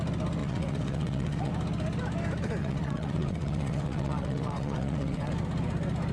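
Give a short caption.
An engine running steadily nearby: a low, even drone with a fast regular beat. Faint voices talk over it.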